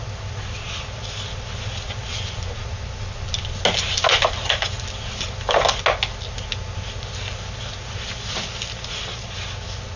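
Two anteaters scuffling as they wrestle, their claws scraping and knocking on a wooden floor and step in two short bursts of clatter, about halfway through and again a little later, over a low room hum.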